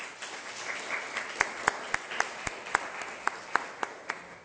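An audience applauding, with one person clapping sharply close by, about four claps a second. The applause dies away near the end.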